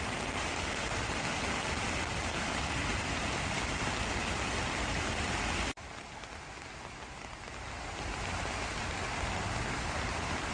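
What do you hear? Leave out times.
Steady rain falling, mixed with the splashing of a small stream cascading over stones.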